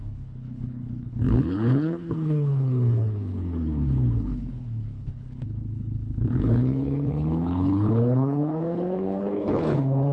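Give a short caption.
Audi A4 2.0T TFSI turbocharged four-cylinder heard through a JHM 3-inch dual-exit performance exhaust.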